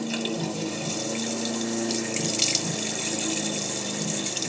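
Bathroom sink tap running steadily, with water scooped by hand to wet the face.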